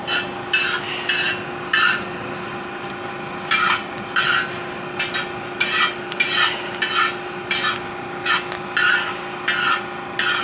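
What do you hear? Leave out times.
Metal spoon stirring and scraping roasting coffee beans across the steel pan of a disco.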